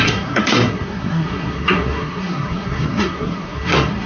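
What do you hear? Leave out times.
About half a dozen scattered knocks and clunks.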